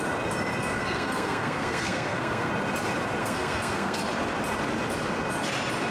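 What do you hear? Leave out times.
Union Pacific intermodal freight cars rolling past in a steady, continuous rumble of wheels on rail, with irregular clicks and clanks from the wheels and couplings. A faint, steady high-pitched squeal from the wheels runs through it.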